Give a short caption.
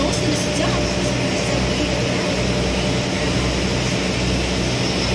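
Passenger ferry's diesel engines running at cruising speed: a steady deep drone that throbs at a regular rate, with a constant hum above it.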